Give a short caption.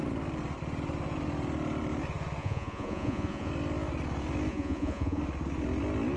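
Off-road motorcycle engine running close by, revved up and down again and again in short swells over a steady low note, as on a rocky hill climb.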